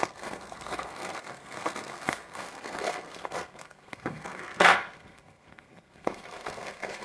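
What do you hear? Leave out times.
Plastic courier mailer bag crinkling and rustling as it is cut open with scissors and torn apart, with many small crackles and clicks.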